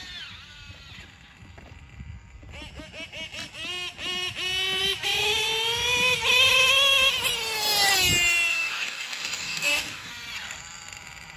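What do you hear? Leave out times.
Nitro engine of an MBX7 RC truggy (Nova .28) running.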